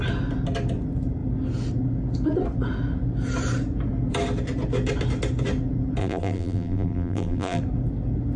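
A fork scraping and tapping on an electric griddle while gathering noodles: a scatter of short clinks and scrapes over a steady low hum.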